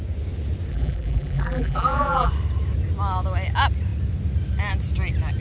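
Wind buffeting an outdoor microphone with a steady low rumble. A few short voice sounds come in from about one and a half seconds in.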